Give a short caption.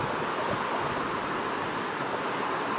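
Storm wind rushing steadily through leafy trees, a continuous hiss that swells a little now and then, from the winds of an approaching hurricane.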